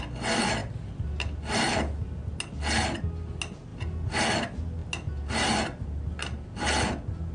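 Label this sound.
file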